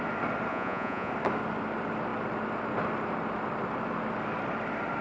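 Car engine idling steadily under the open hood with the AC compressor clutch engaged and spinning, as refrigerant is charged into the low side of the system. A faint steady high tone runs through it, and a single light click comes a little under one and a half seconds in.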